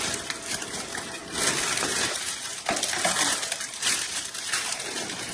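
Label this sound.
cellophane wrap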